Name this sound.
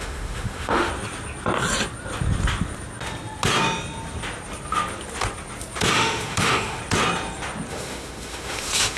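cleaver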